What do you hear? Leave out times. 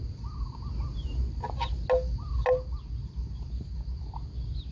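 Wooden bells on grazing water buffalo clonking irregularly.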